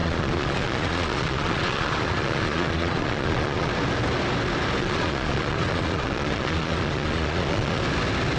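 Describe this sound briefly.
Space Shuttle Main Engine (RS-25), a liquid-hydrogen/liquid-oxygen rocket engine, firing on its test stand: a loud, steady, unbroken rumble of rocket exhaust with no let-up in level.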